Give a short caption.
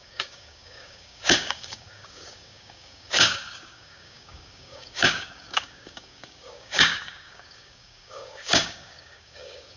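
Axe chopping into a box elder log.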